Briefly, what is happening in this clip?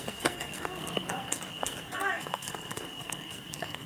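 A horse's hooves walking on a gravel path, irregular crunching clops that grow fainter as the horse moves away.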